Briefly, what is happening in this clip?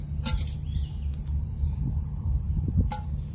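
Small birds chirping.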